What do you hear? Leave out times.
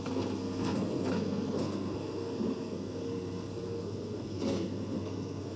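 Hitachi hydraulic crawler excavator's diesel engine running steadily while it digs soil.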